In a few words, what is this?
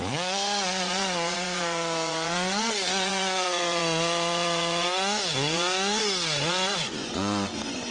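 chainsaw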